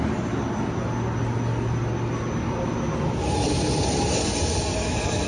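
Metro trains running past a station platform: a steady rumble with a low hum, swelling about three seconds in into a louder rush with hiss as a train moves by close to the platform.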